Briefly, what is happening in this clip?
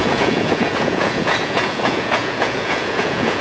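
Freight cars of a passing train rolling by close, steel wheels clattering and clicking over the rails in an irregular clickety-clack.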